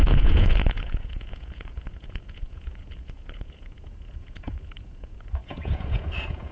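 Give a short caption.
A burst of loud knocks and scraping from the camera being handled and set down.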